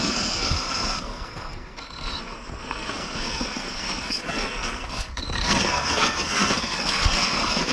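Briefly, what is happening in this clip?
HSP Brontosaurus 1/10 RC monster truck climbing a rocky dirt hill, its electric motor and drivetrain running under throttle that comes and goes. The freshly repaired rear differential holds under the load, with no slipping or grinding.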